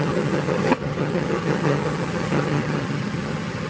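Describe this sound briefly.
A steady mechanical rumble and hiss with a low hum, swelling a little in a few stretches.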